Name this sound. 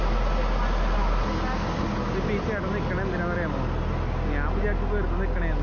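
boat engine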